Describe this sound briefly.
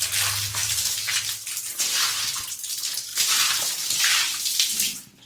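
Water poured out of a plastic bucket, gushing and splashing onto a tiled floor.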